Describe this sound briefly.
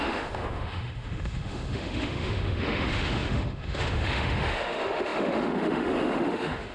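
Wind buffeting the camera microphone and skis hissing and scraping over packed snow during a downhill ski run.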